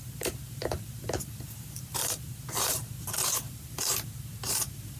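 Irregular crunchy scratching and crackling, about ten short strokes, from hands handling dry natural-wood hamster-cage décor.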